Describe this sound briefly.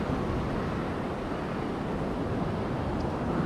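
Ocean surf washing up the beach and foaming around the feet in shallow water, a steady rush with wind on the microphone.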